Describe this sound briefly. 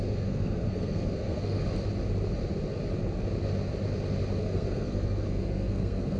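Cessna 172's piston engine and propeller droning steadily in flight.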